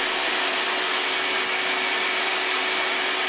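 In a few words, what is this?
shop vacuum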